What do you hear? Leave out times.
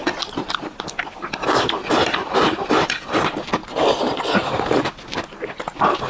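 Close-miked eating: slurping broth straight from a plate and chewing, in a string of short, irregular wet clicks and slurps.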